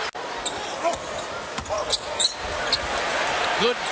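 A basketball being dribbled on a hardwood court under the steady noise of an arena crowd.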